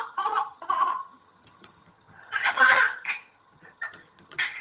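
Baby laughing in short, high-pitched bursts, a lull, then another burst, and a longer laugh building near the end.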